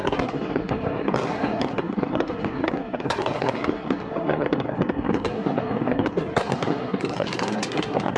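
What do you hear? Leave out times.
Many fireworks and firecrackers going off all over a city at once: an unbroken crackle of overlapping bangs and pops with no pause.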